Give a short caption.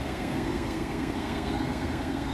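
Concrete mixer truck's diesel engine running steadily as the truck drives slowly past.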